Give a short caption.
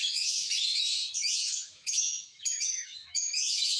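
A colony of zebra finches calling together: a dense, unbroken chatter of many short, high calls overlapping one another.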